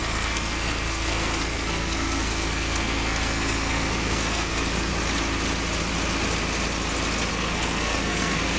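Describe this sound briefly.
Tractor-towed road vacuum sweeper at work: a steady diesel-type engine running under the continuous rush of the machine and its spinning side brush scrubbing grit along the curb.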